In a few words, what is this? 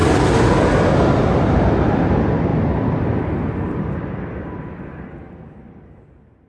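rumble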